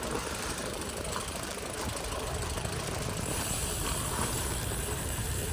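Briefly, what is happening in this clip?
Brompton folding bicycle rolling along a concrete sidewalk: steady tyre and riding noise with a low rumble, light rattles and a few sharp clicks.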